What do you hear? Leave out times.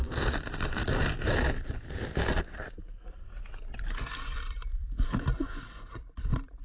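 Underwater GoPro in its waterproof housing being handled and lifted out of a pond.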